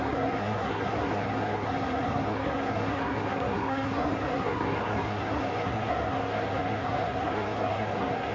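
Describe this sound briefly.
GM TDH-5303 transit bus's two-stroke Detroit Diesel engine running steadily, an even drone with no change in speed.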